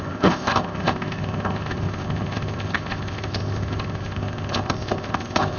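A screwdriver clicking and scraping on a car amplifier's metal speaker-terminal screws: a handful of sharp, irregular clicks, the loudest near the end. Under them runs a steady low hum.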